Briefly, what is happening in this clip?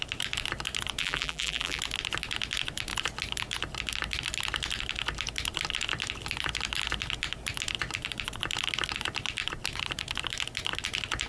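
Steady typing on a Float65 steel-case mechanical keyboard with Gateron Lunar Probe linear switches, an FR4 plate, no foam and GMK keycaps, first on a deskmat.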